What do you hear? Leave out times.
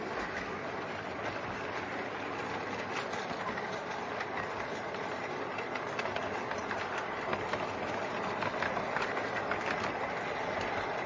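5-inch gauge miniature railway train running along its track.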